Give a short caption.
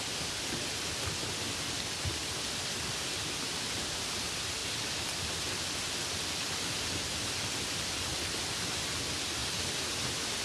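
Steady rain falling on a puddle: an even hiss.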